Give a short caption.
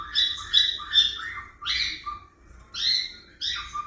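Pet cockatiels chirping almost without pause, in rapid runs of short, high chirps.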